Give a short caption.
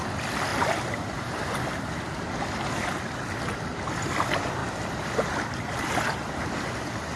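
Small waves lapping and washing up on a gravel shore, with wind on the microphone; a few louder surges stand out.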